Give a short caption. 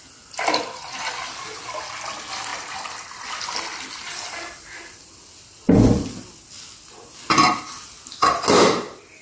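Fat sizzling and crackling as it drips onto hot charcoal under a roasting duck and meat skewers, with scattered small clicks.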